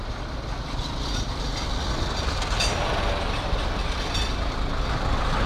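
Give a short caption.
Road traffic crossing a level crossing: trucks, including heavy dump trucks, motorcycles and cars driving past with engine and tyre noise.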